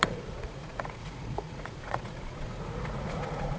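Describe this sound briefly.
Steady rushing noise on a high-altitude balloon payload's onboard camera, broken by irregular sharp clicks and knocks.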